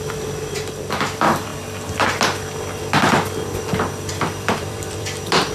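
A Norwegian forest cat eating meat from a plate, with a handful of faint, short chewing and smacking sounds about a second apart.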